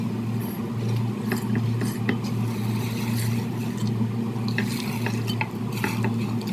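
Dry-roasted whole spices (coriander seeds, cumin, dried red chillies, peppercorns) being pushed by hand off a plate and poured into a stainless-steel mixer-grinder jar: small scattered rattles and ticks of seeds falling onto the steel and the plate scraping its rim, over a steady low hum.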